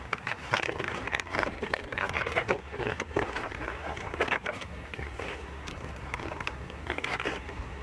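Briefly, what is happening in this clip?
Canvas tote bag being handled, the fabric and its contents rustling and crinkling in irregular bursts with scattered clicks.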